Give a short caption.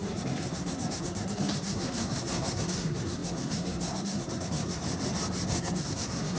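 Pencil lead scratching across drawing paper in a continuous run of quick, short sketching strokes.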